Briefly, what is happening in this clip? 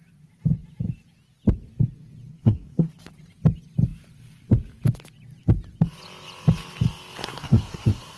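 Knapsack sprayer pesticide spraying.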